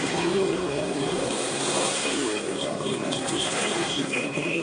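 Vintage motorcycle engine running steadily. About three seconds in, a quick run of short high chirps sounds over it.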